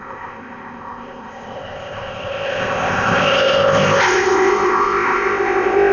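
Racing motorcycle at full speed on the Isle of Man TT course: its engine grows louder as it approaches, then passes close at about four seconds in with a sharp drop in pitch, and holds a steady lower note as it pulls away.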